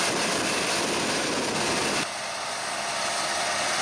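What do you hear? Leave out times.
Fendt Ideal 9T combine harvester and Fendt 720 Vario tractor running together at working speed, a loud, steady machine drone with a constant hum.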